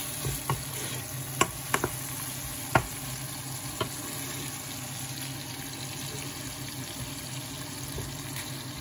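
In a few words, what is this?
frying food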